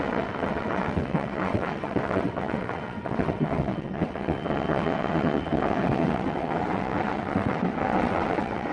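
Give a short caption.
Many fireworks and firecrackers going off at once.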